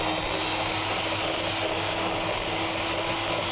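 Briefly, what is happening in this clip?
Handheld electric mixer beating butter and icing sugar in a glass bowl, started slowly so the icing sugar doesn't fly out. After a few knocks.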